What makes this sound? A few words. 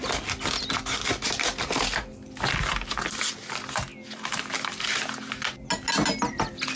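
plastic packaging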